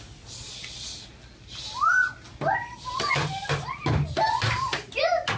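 Young children's high voices with a quick run of sharp clacks in the second half, as plastic toy swords strike during a play sword fight.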